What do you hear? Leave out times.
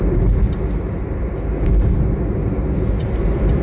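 Cabin noise of a car driving at road speed: a steady low rumble of tyres and engine.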